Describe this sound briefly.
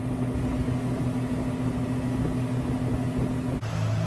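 Motorboat engine running under way, with water rushing along the hull and wind.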